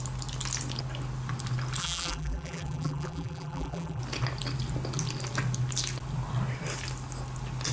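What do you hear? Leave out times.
Close-miked eating of spaghetti and meatballs: wet mouth sounds of noodles being slurped and chewed, with scattered clicks of a fork against the plate, over a steady low hum.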